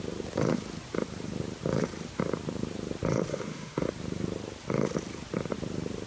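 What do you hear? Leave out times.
Domestic cat purring softly.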